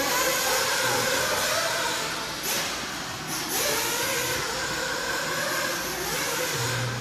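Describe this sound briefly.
Radio-controlled off-road cars running on a dirt track: a high-pitched motor whine that rises and falls as the cars accelerate and slow.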